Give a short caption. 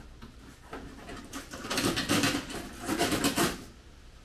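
A long stainless steel brake line being handled and worked into place under the front of a car.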